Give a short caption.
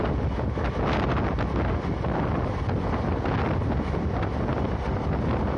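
Wind buffeting a phone's microphone held out of a fast-moving passenger train, a steady loud rush over the running noise of the train.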